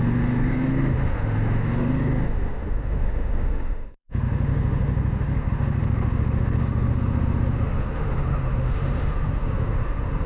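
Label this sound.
motorcycle engine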